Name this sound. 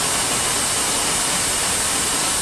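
steam locomotive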